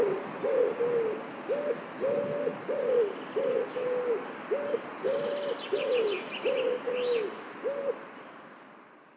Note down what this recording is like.
A Wonderful afternoon in the Ohrberg Park today and birds singing in their spring style. Many birds were in the park showing us their hapiness, so I was there to document ed them with my recorder. Tascam DR100-MKIII Handheld Recorder, MikroUSI Omni directional Stereo Matched Microphones